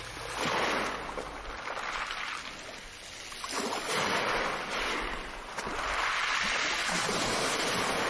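Sea waves washing in slow swells. The loudest comes in sharply about a second in, and a longer, drawn-out wash follows near the end.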